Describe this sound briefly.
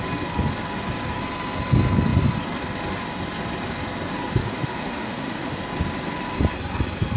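Small motorcycle engine running at low road speed, with a thin steady whine over its hum.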